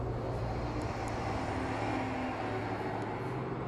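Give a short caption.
A steady, dense rumbling drone with a few held low tones and occasional faint high ticks.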